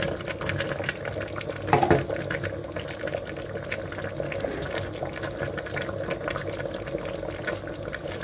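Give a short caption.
Steady bubbling of the stew of browned lamb, onion and oil with fava beans in an aluminium pressure cooker on the burner, with three short knocks as carrot sticks are laid into the pot.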